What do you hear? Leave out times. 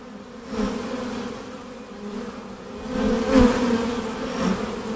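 A honeybee swarm buzzing around a hive box as it is hived.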